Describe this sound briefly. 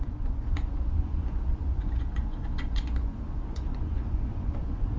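Plastic Lego bricks clicking and tapping as they are handled and pressed together, in scattered, irregular clicks over a low steady rumble.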